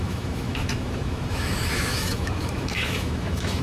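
Craft knife blade scoring through paper along a ruler on a cutting mat: one faint scratchy cutting stroke about one and a half seconds in, lasting under a second, with a few light clicks of the paper and ruler being handled.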